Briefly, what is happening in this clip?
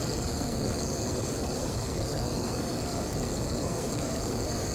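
Steady, loud cabin noise inside a Bombardier CRJ700 airliner during its approach: the rear-mounted GE CF34 turbofan engines running with airflow rushing past the fuselage, a deep rumble with a steady high whine over it.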